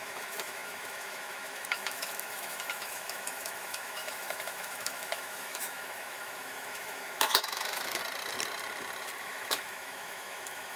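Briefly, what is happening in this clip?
Chopped garlic and chili gently sizzling in olive oil in a frying pan, a steady hiss with many small pops and a few sharper clicks.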